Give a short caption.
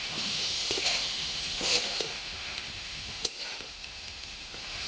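Potatoes, tomatoes and small dried fish sizzling in a metal kadai, with a metal spatula stirring and scraping against the pan.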